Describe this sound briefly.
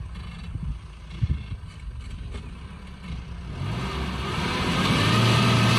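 Mahindra Bolero pickup's diesel engine revving under load on a climb.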